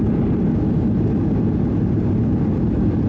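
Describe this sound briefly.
Steady low rumble heard inside the cabin of a jet airliner on its landing roll down the runway, with ground spoilers raised and flaps down as it slows after touchdown.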